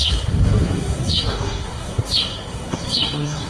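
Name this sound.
bird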